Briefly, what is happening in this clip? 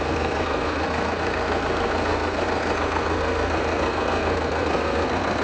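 Diesel engine idling steadily just after starting, with one injector unplugged so that one cylinder misfires.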